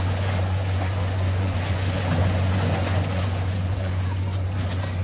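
Steady rushing of river water, with a low steady hum underneath.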